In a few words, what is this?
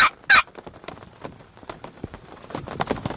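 turkey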